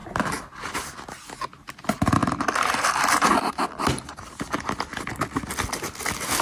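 Small cardboard gift box handled and opened by hand: card scraping and rustling, with a sharp click about three and a half seconds in.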